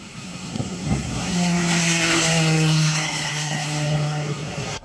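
Baykar Akıncı drone's twin turboprop engines passing by on takeoff. The steady propeller drone swells to its loudest about halfway through and drops in pitch as the aircraft goes past, then cuts off suddenly near the end.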